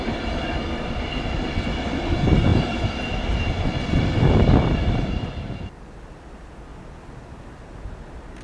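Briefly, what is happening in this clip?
Virgin Class 390 Pendolino electric train rolling slowly past over station pointwork: a steady whine of several tones from its electric traction over the rumble and clatter of its wheels.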